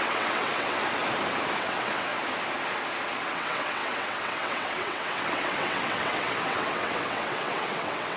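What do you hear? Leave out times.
Storm surf breaking and washing over the rocky shore: a steady rushing wash that swells and eases gently.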